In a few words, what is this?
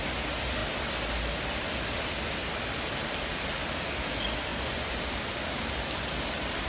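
ambient noise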